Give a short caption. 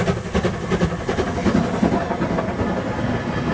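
Steam locomotive approaching under steam, its exhaust beating in a steady rhythm and growing louder.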